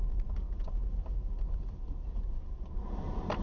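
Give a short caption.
Car driving slowly over a rutted dirt road, heard from inside the cabin: a steady low rumble of engine and tyres, with a few sharp knocks and rattles from the bumps.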